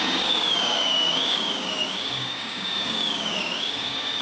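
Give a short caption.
Cordless drill in a drill guide boring a spindle hole into oak flooring: a steady high motor whine that sags in pitch several times as the bit bites into the wood and recovers.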